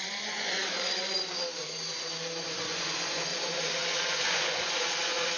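DJI F450 quadcopter's four electric motors and propellers running with a steady buzz as it lifts off and flies, with a constant high-pitched whine above it.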